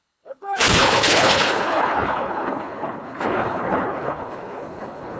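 Artillery gun firing: a single loud report about half a second in, then a long rolling echo that slowly dies away, with a second, softer boom about two and a half seconds later.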